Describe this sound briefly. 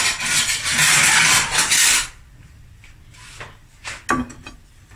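A knife cutting into an iced pound cake, with scraping rubs and light clinks of the blade and crockery against the plate.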